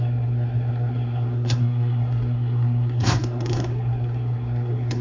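SCM Smith-Corona Coronet Electric 12 electric typewriter with its motor humming steadily, and a handful of scattered sharp mechanical clacks from its keys and typing mechanism.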